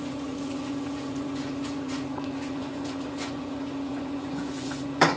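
Rice-flour kaipathiri deep-frying in hot oil in an iron kadai: a steady sizzle with faint crackling, over a constant low hum. A single sharp knock about four and a half seconds in.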